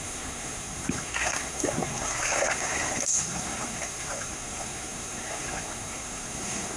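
A golden retriever splashing through shallow lake water as it lunges in and starts to swim: a burst of irregular splashes about a second and a half to three seconds in, ending in one sharp slap of water, then only faint water sounds as it paddles.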